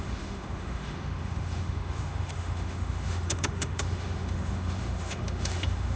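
A steady low rumble with a faint steady hum, and a quick cluster of sharp clicks a little past halfway.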